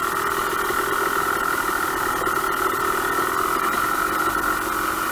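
Dirt bike engine running at a steady, low throttle while the bike rolls along a trail, its note holding even pitch with no revving.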